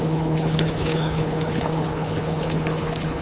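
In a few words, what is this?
boat motor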